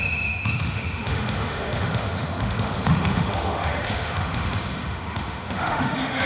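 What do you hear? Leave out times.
Several basketballs dribbled on a hardwood gym floor, a rapid, irregular patter of bounces, under indistinct voices.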